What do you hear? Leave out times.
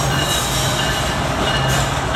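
Freight train passing: the diesel locomotives, a CSX GE unit leading, run with a steady low drone under high wheel squeal for the first two-thirds.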